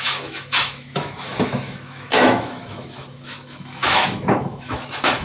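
A series of short, sharp knocks and clatters from things being handled in a kitchen, about six in all, the loudest about two seconds in.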